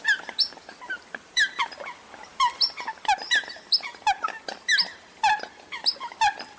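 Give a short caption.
Eurasian coots calling.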